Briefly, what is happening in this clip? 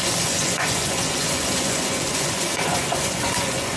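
Pork and pineapple in a thick, nearly reduced braising sauce sizzling steadily in a nonstick pan while a spatula stirs through the pieces.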